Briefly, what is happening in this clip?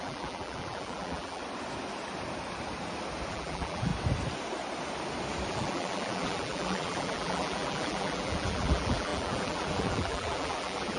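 River water rushing steadily over a low rocky ledge in white-water rapids. A few gusts of wind buffet the microphone.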